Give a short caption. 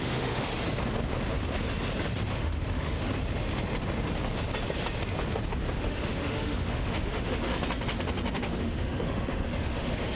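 Double-stack container well cars of a long intermodal freight train rolling past close by: a steady, unbroken noise of steel wheels running on the rails.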